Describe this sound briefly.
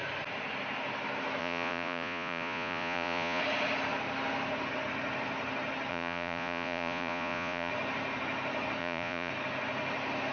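Electric wet grinder running steadily, its motor humming under a constant grinding noise as it grinds idli-dosa batter.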